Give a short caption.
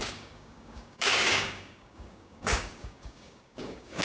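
Footsteps scuffing and crunching on a hard, littered floor.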